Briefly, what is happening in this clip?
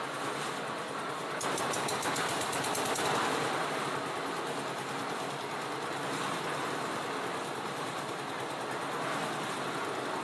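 Small diesel engine of a concrete mixer running steadily.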